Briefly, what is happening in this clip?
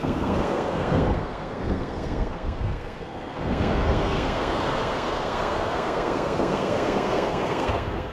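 Sea surf washing onto a beach, with wind buffeting the microphone.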